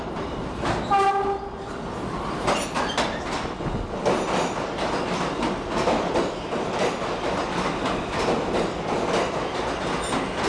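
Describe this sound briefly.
R160 subway train running through a station without stopping.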